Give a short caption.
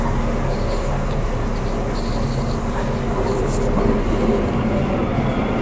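Transperth B-series electric multiple unit running along the line, heard inside the carriage: a steady rumble of wheels on rail.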